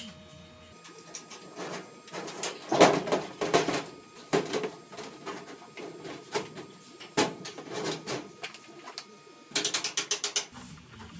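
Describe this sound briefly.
Galvanized sheet-metal ductwork being fitted by hand: irregular clanks, knocks and scraping as the duct pieces are wiggled and slid together.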